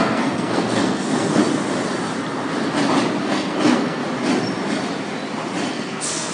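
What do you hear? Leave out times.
A vintage R1/R9-series subway train pulling into the station, wheels clattering over the rail joints and growing louder as it nears.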